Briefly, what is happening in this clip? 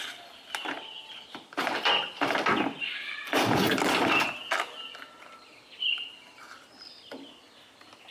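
Scattered clicks, taps and short rattles of a hand screwdriver and plastic parts as a top-loading washing machine's casing is taken apart.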